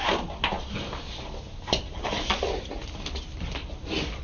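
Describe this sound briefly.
Two pit bull–type dogs jumping at and tugging a rope lure: irregular scuffling on tile and short bursts of dog noise.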